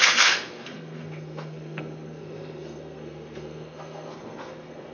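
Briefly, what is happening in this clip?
Gunshots over a steady low hum.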